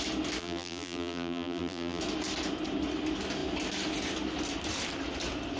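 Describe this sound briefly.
Clear plastic packaging crinkling and crackling in irregular bursts as it is handled and pulled open to free a vibraslap.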